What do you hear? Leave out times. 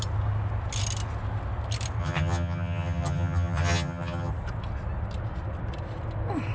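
Metal hand tools and engine parts clinking and scraping at irregular intervals during work in an engine bay, over a steady low hum.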